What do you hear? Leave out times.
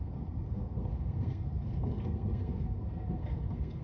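Tram approaching, its low rumble growing steadily louder.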